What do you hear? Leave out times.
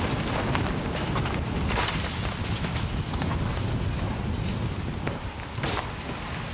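Downburst winds hammering the microphone with a loud, heavy low rumble and rushing noise.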